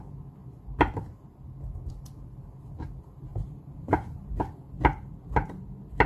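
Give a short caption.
Chef's knife slicing king oyster mushroom on a wooden cutting board.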